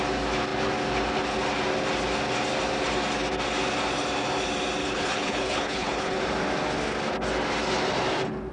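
High-pressure water lance spraying a diesel locomotive's underframe and bogie: a loud, steady hiss over a steady hum. The spray cuts off suddenly near the end, leaving the hum.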